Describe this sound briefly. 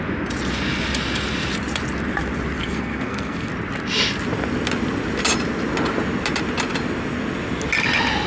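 Camp cooking gear being handled.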